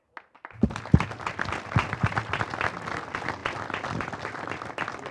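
Audience applauding: a dense spatter of many hands clapping that breaks out about a second in, after a moment of near silence.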